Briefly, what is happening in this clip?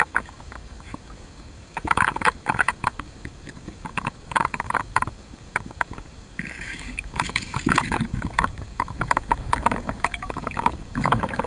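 Underwater sound through a wrist-mounted GoPro's waterproof housing.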